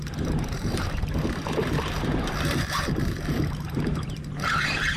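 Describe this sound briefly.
Kayak sounds during a fight with a hooked fish.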